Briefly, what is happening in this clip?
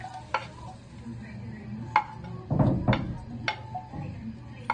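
A spoon clinking against a ceramic plate as chopped garlic and onion are pushed off it into coconut milk in a pan: a series of sharp, separate clinks.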